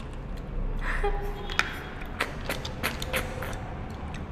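Many small sharp clicks of boiled freshwater snail shells knocking against ceramic bowls and a plastic plate as they are picked out by hand, with wet sucking as the snails are slurped from their shells.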